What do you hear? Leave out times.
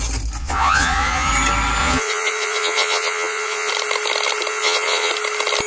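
Electric hand mixer whipping cream in a stainless steel bowl.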